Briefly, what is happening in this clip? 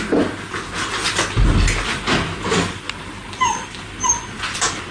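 38-day-old Czechoslovakian wolfdog puppies whimpering.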